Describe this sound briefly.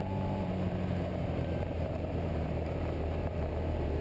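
Yamaha Rhino side-by-side's engine running under load on a dirt trail, its pitch rising and falling as the throttle changes, with a few sharp knocks from the machine jolting over bumps.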